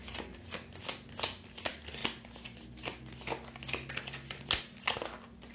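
A deck of tarot cards being shuffled by hand off camera: a run of soft, irregular flicks and taps, with a sharper snap about four and a half seconds in.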